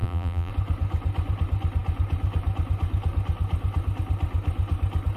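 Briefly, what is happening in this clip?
A vehicle engine running as it travels along a rough dirt track.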